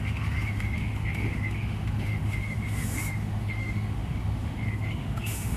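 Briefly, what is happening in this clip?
Many small birds chirping continuously in quick, overlapping calls, over a steady low hum, with a few brief rushes of noise.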